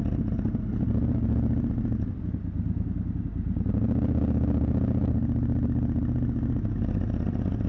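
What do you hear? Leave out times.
Triumph Scrambler 1200 XC's parallel-twin engine running at low road speed.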